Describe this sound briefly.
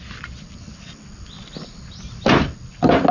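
Softwood firewood blocks being dropped one at a time into a wheelbarrow, each landing with a sharp wooden knock.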